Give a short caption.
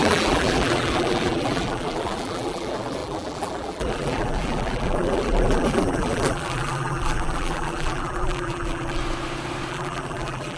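Mercedes-Benz Unimog UHE 5023 with its OM 934 5.1-litre four-cylinder diesel running while it drives over gravel and rough ground, engine sound mixed with tyre and gravel noise. The sound swells and fades as the truck passes, and changes abruptly several times across separate shots.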